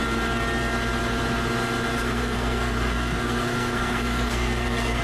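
Steady hum of a running machine holding several constant tones, with two faint clicks about four and a half and five seconds in.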